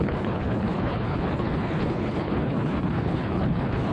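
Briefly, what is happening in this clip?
Heavy wind noise buffeting the microphone over a Yamaha MT-10's crossplane inline-four engine running hard at high motorway speed, speed climbing well past 200 km/h.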